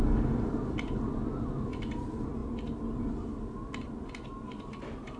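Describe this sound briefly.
Computer keyboard keys clicking one at a time at an uneven pace as a name is typed, over a low rumbling drone that slowly fades out.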